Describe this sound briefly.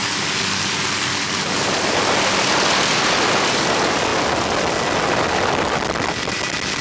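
Helicopter in flight.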